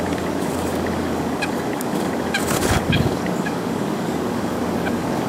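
A bird gives a brief call about two seconds in: a quick run of short repeated notes, with a few clicks and a soft thump, over steady outdoor hiss.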